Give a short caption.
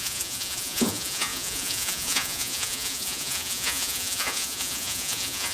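Donggeurangttaeng, small Korean meat-and-vegetable patties, sizzling in oil on a flat griddle in a steady high hiss.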